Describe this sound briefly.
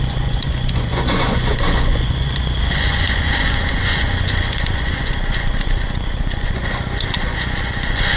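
Road traffic heard from a moving bicycle: a steady rush of wind and road noise.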